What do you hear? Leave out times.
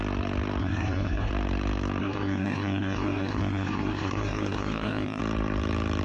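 Modified tractor's diesel engine running steadily under heavy load, with a slight rise and fall in pitch, as the tractor holds a wheelie with its front wheels off the ground.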